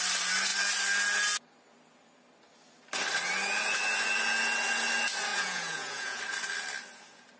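Countertop blender grinding raw chicken and beef with ice cubes into a meatball paste, run in two bursts. It runs for about two seconds and cuts off suddenly. After a short pause it runs again for about two seconds, then winds down with a falling pitch.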